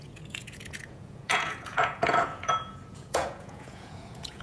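Eggs cracked on the rim of a glass mixing bowl and opened into it: a cluster of sharp taps and clinks of shell and glass, one ringing briefly, with the sharpest tap about three and a half seconds in.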